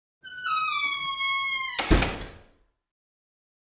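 A door hinge creaking in one long squeal that slowly falls in pitch, then the door shutting with a thud about two seconds in that rings briefly and dies away.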